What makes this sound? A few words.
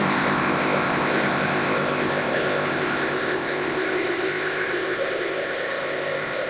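snowplough engine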